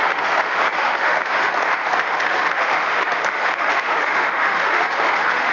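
Audience applauding steadily, a dense sustained clapping from a roomful of people.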